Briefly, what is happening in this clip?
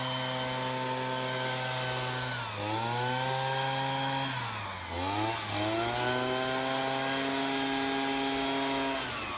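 Shindaiwa EB240 handheld two-stroke engine blower idling.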